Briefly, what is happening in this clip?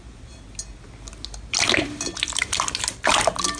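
Hands squeezing slime.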